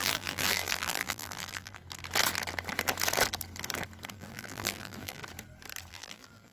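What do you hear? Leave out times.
Foil-lined plastic snack packets crinkling as they are handled, torn open and shaken out.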